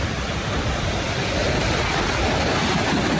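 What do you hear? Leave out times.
Heavy storm surf in a rough sea, waves breaking and washing ashore in a continuous roar of rushing water.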